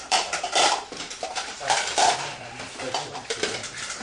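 Black baru alms bowls (the nested Buddhist monastic bowl sets) clattering and knocking together as a group of people wipe them with cloths and stack them after the formal monastic meal. A steady run of irregular knocks, with several louder clatters.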